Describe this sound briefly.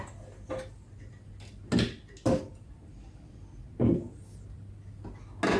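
Knocks and clicks of the metal parts of a Lagomarsino Totalia electromechanical calculator being handled during removal of its body: the paper-roll holder is lifted off and set down on a wooden table. About six knocks.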